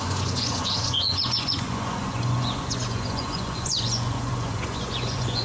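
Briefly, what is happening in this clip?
Small songbirds chirping in short, quick calls and trills.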